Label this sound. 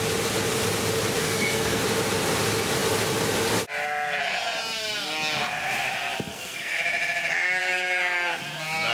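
combine harvester, sheep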